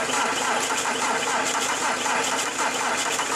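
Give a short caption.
Turbo-diesel engine running steadily with a rapid, even clatter, its speed held by hand at the rotary injection pump's throttle lever.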